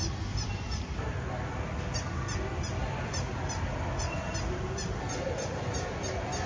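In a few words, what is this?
squeaky shoes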